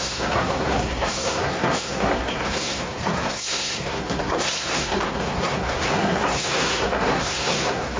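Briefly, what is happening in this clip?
Floor of a concrete pig pen being scrubbed.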